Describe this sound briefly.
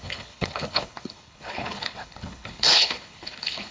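Clear plastic and cardboard doll packaging being handled and pulled apart: scattered crackles, taps and rustles.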